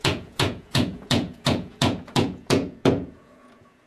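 A hammer striking at the ceiling overhead from a ladder, a fast, even run of blows at about three a second. The blows stop a little after three seconds, and one last strike comes near the end.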